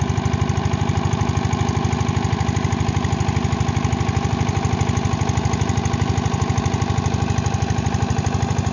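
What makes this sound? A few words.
stationary engine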